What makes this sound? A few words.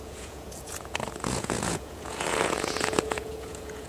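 tinder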